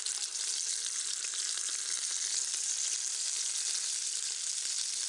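Chunks of pork neck searing in hot vegetable oil in a cast-iron Dutch oven: a steady, even sizzle.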